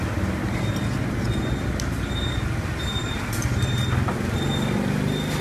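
Steady rumble of street traffic with engines running, with a few light clicks scattered through it.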